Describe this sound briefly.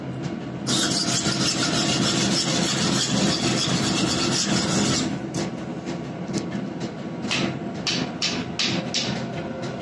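Hand forging of hot steel on an anvil.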